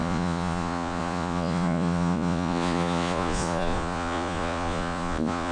United States, California, Healdsburg, Warnecke Ranch - 3 canoos passing by on the russian river
tascam dr-100